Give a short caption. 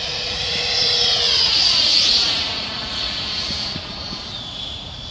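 A 90 mm electric ducted fan on an RC jet whining in flight as the model makes a pass.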